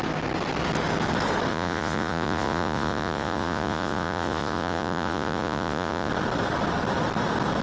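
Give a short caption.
Steady tyre and road noise with wind rush, heard inside a vehicle's cabin while cruising at highway speed.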